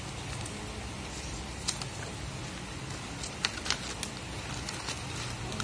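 Steady low background hum with a few faint, sharp clicks: one about two seconds in and two close together near four seconds in.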